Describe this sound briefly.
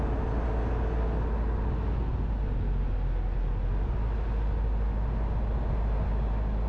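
Car engine running steadily while driving up a steep road, with continuous road noise.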